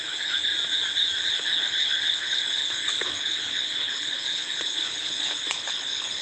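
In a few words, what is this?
insect chorus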